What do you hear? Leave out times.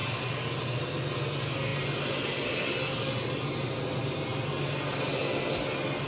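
Carpet-cleaning equipment running steadily: a continuous vacuum-like rush over a constant low hum.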